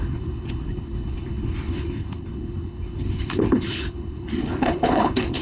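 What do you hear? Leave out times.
Small metal clicks and short rustles of fingers as a small safety pin is worked between the fingers, its clasp clicking.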